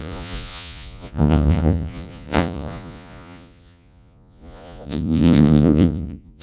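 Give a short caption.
Glass bottles breaking one after another: several sharp crashes of shattering glass, some with heavier thuds.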